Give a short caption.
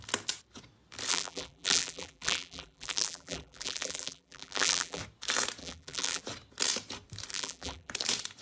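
Hands kneading and pressing a thick white slime.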